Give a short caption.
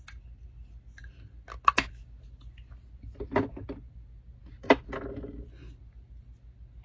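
Makeup products and tools being handled.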